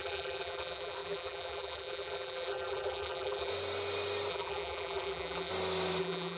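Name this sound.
circular saw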